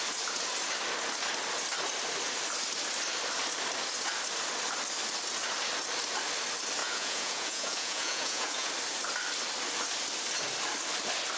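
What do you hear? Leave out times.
Steady factory noise of a beverage filling production line: a dense hiss with many small clicks and rattles.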